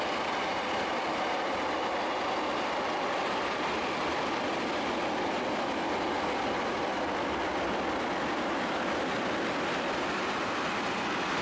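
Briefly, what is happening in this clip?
Train running through a railway station: a continuous, steady rolling noise of wheels on rails.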